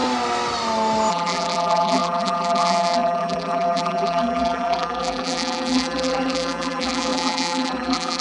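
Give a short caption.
Toyota 2JZ straight-six engine held at high revs under load during a long burnout.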